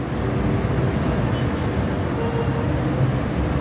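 Busy street ambience: a steady rumble of traffic with indistinct voices in the background.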